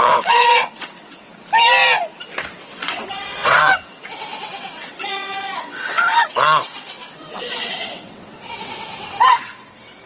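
Domestic geese honking, a series of loud separate calls every second or two.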